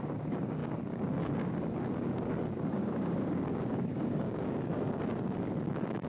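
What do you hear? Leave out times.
Motorcycle running along at road speed, its engine mixed with heavy wind buffeting on the microphone.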